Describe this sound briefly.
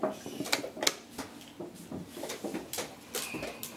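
Wooden chess pieces set down on boards and chess clock buttons pressed, at several boards at once: many irregular clicks and knocks, close together.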